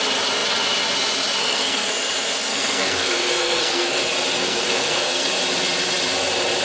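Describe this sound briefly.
Ryobi cordless drill spinning a rasp bit in the deadbolt hole of a security screen door frame, grinding away the hole's bottom edge where the bolt rubs.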